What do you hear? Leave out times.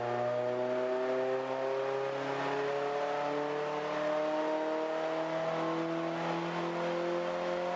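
2010 Mazda3 hatchback's 2.5-litre four-cylinder breathing through an MSDS header and Racing Beat axle-back exhaust, on a chassis dyno.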